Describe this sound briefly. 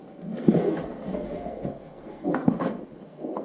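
Cordless drill/driver backing out the screws of a steel strap hinge fixed across a horse's cracked hoof.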